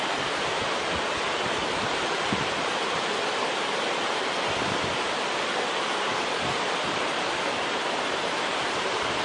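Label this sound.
stream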